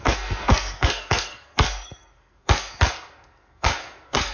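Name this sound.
pistol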